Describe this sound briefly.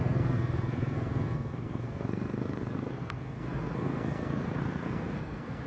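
Single turboprop engine of a KAI KT-1 Woongbi trainer, a Pratt & Whitney PT6A, running as the aircraft taxis. A steady low drone that fades somewhat.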